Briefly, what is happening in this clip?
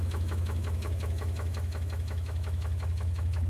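1991 GMC S15 Jimmy's 4.3-litre V6, with 250,000 miles on it, idling with a fast, steady, rhythmic knock. The knock is newly developed, and the owner is unsure whether it is rod knock, lifter knock or both.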